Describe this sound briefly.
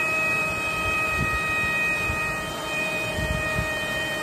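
Vacuum leak detector's audible leak-rate signal: a steady hum-like tone with overtones that sinks slowly in pitch as the leak-rate reading falls, over low rumbling and a couple of dull thumps.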